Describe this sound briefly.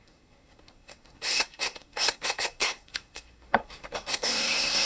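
Quick-release bar clamps being loosened and lifted off a plywood panel, a long series of clicks and knocks.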